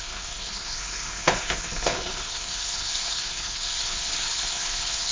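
Chopped mixed vegetables (cabbage, carrot, bell peppers, broccoli) sizzling in oil in a frying pan while a spatula stirs them, with a few sharp knocks about one to one and a half seconds in.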